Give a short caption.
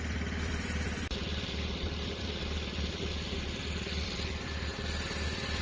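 Vermeer D10x15 Navigator horizontal directional drill rig running steadily, its diesel engine giving a deep, throbbing low drone throughout.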